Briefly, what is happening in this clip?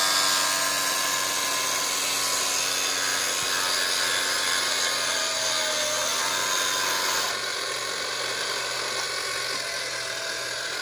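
Small electric motors of two radio-controlled model boats whining steadily as the boats run across the water.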